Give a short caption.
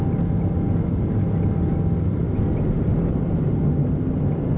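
Boeing 777-200 jet engines at takeoff thrust, heard inside the cabin: a loud, steady rumble through the takeoff roll and climb-out.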